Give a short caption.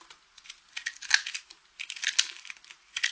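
Utility knife blade shaving curls and flakes off a dry bar of soap in repeated scraping strokes, with many short, sharp cracks as bits of soap break away.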